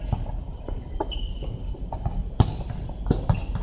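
Basketball bouncing on a hard outdoor court, mixed with players' footsteps: a string of irregular sharp thuds, the loudest a little under two and a half seconds in.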